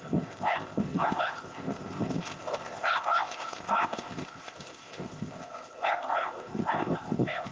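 Dogs barking and yelping in play: short, high barks in three bursts of several each, with lower scuffling between.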